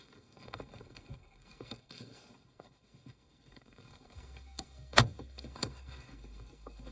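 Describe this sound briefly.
Plastic clicks and knocks from handling the 2016 Subaru WRX STI's overhead map-light console and its lens cover as it is fitted back in place.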